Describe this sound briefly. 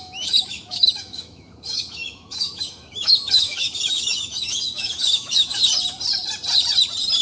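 Galahs calling.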